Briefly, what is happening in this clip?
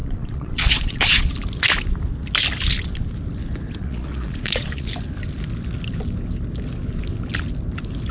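Water splashing and trickling around a kayak.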